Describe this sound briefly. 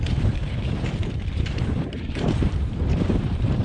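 Wind buffeting the microphone, a deep rumbling rush, along with the swish and scrape of skis gliding and poles planting in packed snow.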